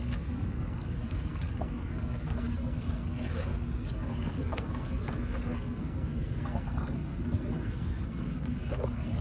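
Kayak paddling on calm water: many small splashes and drips from the paddle and water lapping against the plastic hull, over a steady low wind rumble on the microphone. A faint low hum runs underneath, now and then breaking off.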